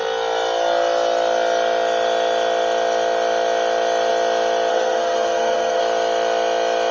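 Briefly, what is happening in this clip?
DEWALT FLEXVOLT 60V cordless 2.5-gallon air compressor running to refill its tank.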